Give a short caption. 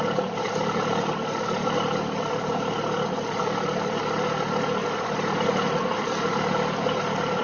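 Boat engine idling, a steady, unchanging hum that holds at one pitch throughout.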